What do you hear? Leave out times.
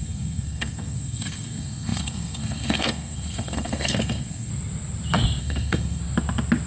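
Insects keep up a steady high-pitched drone in the humid evening.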